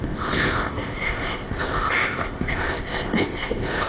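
A utensil stirring flour and other dry baking ingredients in a stainless steel mixing bowl: steady scraping broken by irregular clinks against the metal bowl, a few of them louder.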